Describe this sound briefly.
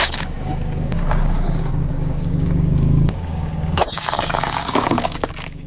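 A car tyre rolling slowly over brittle objects and crushing them: a run of sharp plastic cracks, snaps and crunches over the steady low running of the car's engine.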